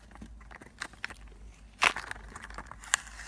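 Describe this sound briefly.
Small water-filled rubber balloons, made sticky with soap, being squeezed, rubbed and pulled apart in the hands: irregular sticky crackles and clicks.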